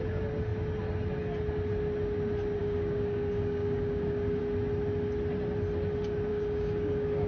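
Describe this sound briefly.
Airbus A220-300 cabin noise while taxiing: the steady low rumble of its Pratt & Whitney PW1500G geared turbofans at idle, with one constant droning tone over it.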